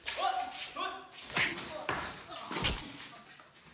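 Fight-scene hits: two short yells, then three hard blows and thuds, the last one the heaviest.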